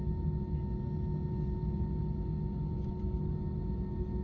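Steady low rumble and hum inside the cabin of an Airbus A320 parked at the stand, with a constant whine over it.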